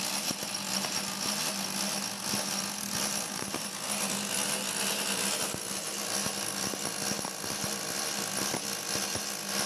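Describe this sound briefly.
Corded electric power tool cutting a channel into a masonry wall for concealed electrical conduit, running continuously with a grinding, hammering noise.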